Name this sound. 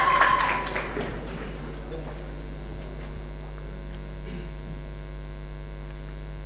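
mains hum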